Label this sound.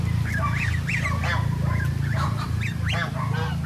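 goose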